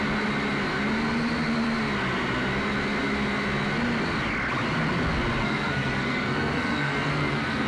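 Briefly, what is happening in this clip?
Quadcopter's electric motors and propellers running loudly, heard right at the craft from its onboard camera. It is a steady whine with several tones, the lower pitches rising and falling in slow swells as the throttle changes during the descent.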